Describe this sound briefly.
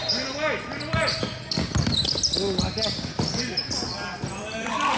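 A basketball bouncing on an indoor court during a game, with many sharp knocks, mixed with indistinct voices of players and onlookers echoing in the gym.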